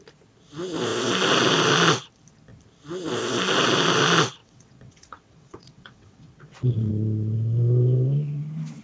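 An adult domestic cat hissing hard twice, each hiss about a second and a half long with a rough rattle under it, then a low growl lasting about two seconds near the end. It is a threat display aimed at a kitten, strong enough to make it back off and stay still.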